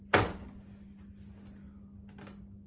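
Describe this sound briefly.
Plastic top-box base plate being pressed and seated on a motorcycle rear rack.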